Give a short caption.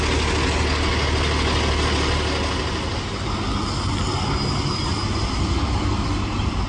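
City transit bus with its diesel engine running as it pulls up and stands at a stop.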